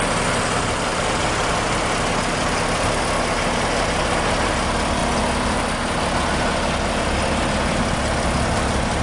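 A Caterpillar C15 inline-six diesel in a Peterbilt 386 day cab idling steadily, a heavy, even diesel rumble with a broad hiss over it.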